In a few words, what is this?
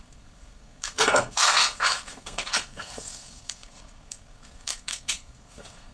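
cordless drill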